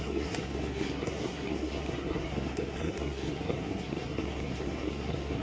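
A steady low mechanical hum of several held tones with an even hiss over it, unchanging in level.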